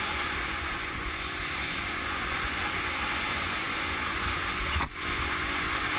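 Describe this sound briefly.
A 350X ATV's single-cylinder engine pulls away from low revs and accelerates.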